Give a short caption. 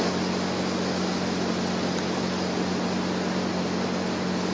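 Small portable generator running steadily: an even engine hum with a constant low tone under a steady hiss.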